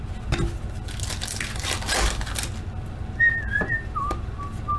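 Glossy trading cards rustling and sliding against each other as a stack is flipped through by hand. In the second half there is a soft whistle of two wavering notes, the second lower and longer.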